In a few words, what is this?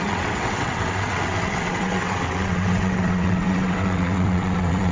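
combine harvester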